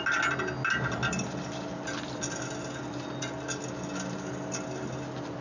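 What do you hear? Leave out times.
Metal clinks and taps as steel cross braces are fitted into a pool table's steel base frame and their bolts threaded in by hand: scattered sharp clicks with short metallic ringing, coming in clusters with quieter stretches between.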